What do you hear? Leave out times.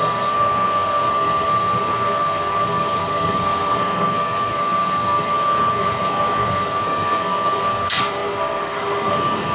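Metal lathe running with a steady whine while its carbide tool cuts a small mild-steel part held in the chuck.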